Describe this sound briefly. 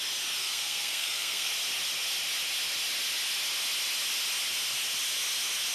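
Hot-water pressure washer lance spraying a wire deep-fryer basket to strip baked-on carbonised grease.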